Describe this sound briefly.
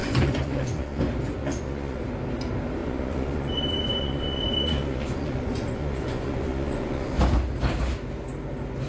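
Solaris Trollino 12 IV trolleybus under way, heard from inside the passenger cabin: steady running rumble with a held hum from the drive, and small rattles and knocks from the body.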